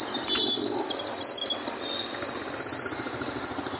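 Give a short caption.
Outdoor street ambience: a steady high-pitched whine over a faint noise haze.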